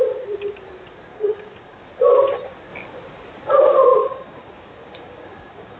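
A cat meowing three times, each call about half a second long, the first one falling in pitch.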